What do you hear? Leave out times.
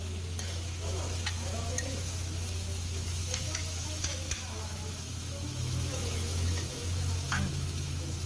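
Pork sisig and egg sizzling on a hot cast-iron sizzling plate while a spoon stirs it, the spoon clicking and scraping against the plate now and then, over a steady low hum.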